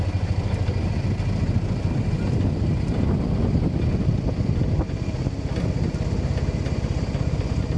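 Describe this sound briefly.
A motor vehicle's engine running on the move, its pitch rising as it picks up speed.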